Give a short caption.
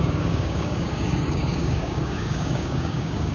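Engine of a nearby motor vehicle running steadily.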